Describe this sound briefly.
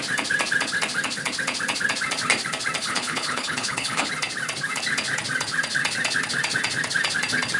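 Handmade glass model steam engine running at speed.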